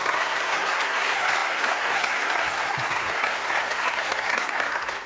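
Large audience applauding steadily after a talk, the clapping dying away at the very end.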